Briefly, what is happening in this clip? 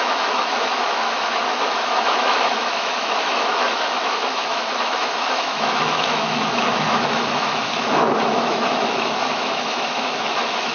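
Heavy thunderstorm rain falling steadily.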